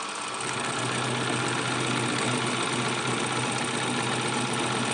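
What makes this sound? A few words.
milling machine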